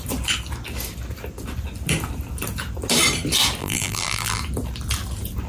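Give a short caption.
Forks clinking and scraping against plates as two people eat noodles in a hurry.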